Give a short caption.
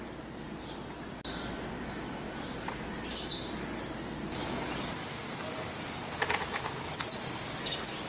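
Purple-banded sunbird calling.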